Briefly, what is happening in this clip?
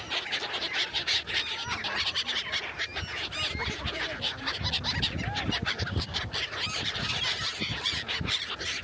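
A large flock of black-headed gulls calling, with many shrill cries overlapping continuously.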